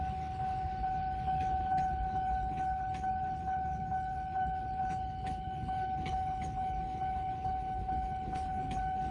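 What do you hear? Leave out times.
Railway level-crossing warning alarm sounding one steady high tone over the low rumble of a passenger train passing, with wheels clicking over the rail joints.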